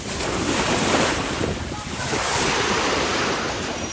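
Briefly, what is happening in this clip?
Small sea waves breaking and washing up onto a sandy beach.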